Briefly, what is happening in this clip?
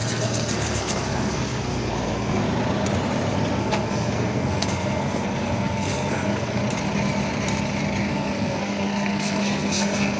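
Street traffic with a motor vehicle's engine humming steadily.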